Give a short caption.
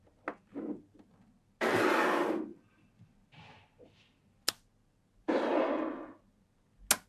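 Small magnetic metal balls clicking and snapping together as strips of them are pressed into place, in sharp irregular clicks.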